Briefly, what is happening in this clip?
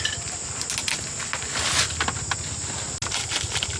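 Steady high-pitched insect buzz, with scattered light taps and knocks, some in quick pairs.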